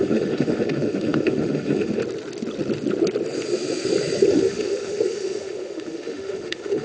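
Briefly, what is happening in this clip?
A scuba diver breathing through a regulator underwater. There are three breath cycles: each begins with a short hissing inhale.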